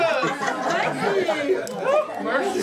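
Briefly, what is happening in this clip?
Several people talking over one another: indistinct chatter from a roomful of people, with no single voice standing out.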